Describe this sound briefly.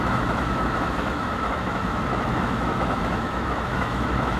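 Electric commuter train passing close by at a level crossing.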